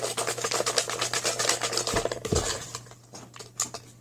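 Folded paper raffle slips rustling and crinkling as a hand stirs them inside a plastic wastebasket, with two dull knocks against the bin a little after two seconds in; the rustling dies away about three seconds in.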